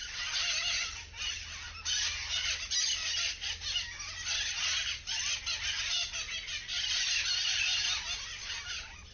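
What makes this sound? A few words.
bird flock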